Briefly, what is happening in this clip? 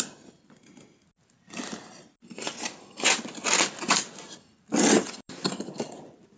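Dry tingui seed husks and carnaúba palm straw rustling and scraping against a wooden stick vase as they are pushed into place.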